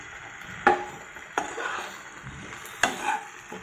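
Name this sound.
spatula stirring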